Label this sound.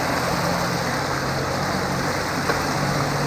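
ocean waves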